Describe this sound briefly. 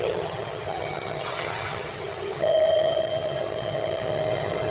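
Railway station ambience.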